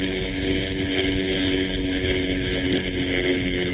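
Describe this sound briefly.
Small propeller plane's engine at takeoff power, a steady multi-pitched drone heard from inside the cabin as the plane leaves the runway and climbs.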